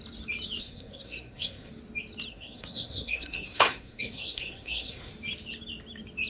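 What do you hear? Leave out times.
Button quail chicks peeping: a faint, steady stream of short, high chirps, with a few sharp knocks.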